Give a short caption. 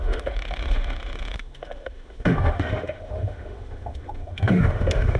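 Muffled underwater water noise heard through a waterproof camera housing: a steady low rushing with several louder surges of bubbling.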